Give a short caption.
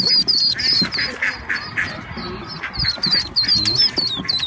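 A brood of ducklings peeping.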